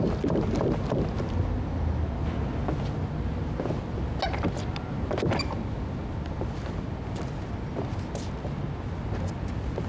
Sound effects > Natural elements and explosions
WOODFric-XY Zoom H4e Creaks of planks SoAM Sound of Solid and Gaseous Pt 1 Construction site
There is one sound of my first test field recording Library "Sound of Solid and Gaseous Pt.1" with Zoom H4e and Contact mic by IO Audio. Wish it will be useful! Record_by_Sound_of_Any_Motion SoAM